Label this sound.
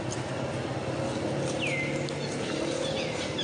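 animal call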